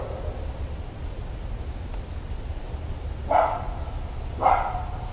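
A dog barking: one short bark at the start, then two more about a second apart near the end, over a steady low rumble.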